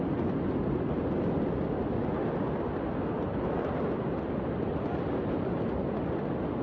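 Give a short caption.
Steady, loud rumbling roar with faint scattered crackles, heard while the large fire at the port burns, before the ammonium nitrate explosion.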